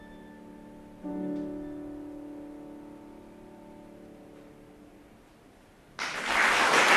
Alghero Sassari, Italy - An Evening at the Hotel San Francesco
After a night out we returned to our hotel and found a classical recital taking place in the courtyard of our hotel.